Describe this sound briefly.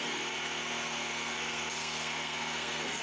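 Concrete batching plant and trailer concrete pump running steadily together as concrete pours into the pump hopper.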